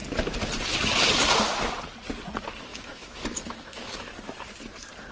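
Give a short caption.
Titanium mountain bike rolling over a rocky, leaf-covered trail, with repeated knocks and rattles from the tyres on rock.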